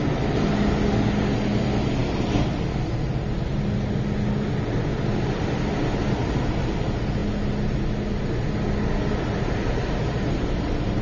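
Interior noise of an MTR Kwun Tong Line M-Train running between stations: a steady rumble of wheels on rail, with a low hum that comes and goes.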